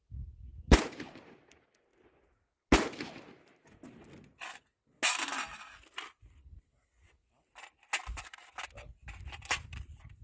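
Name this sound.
rifle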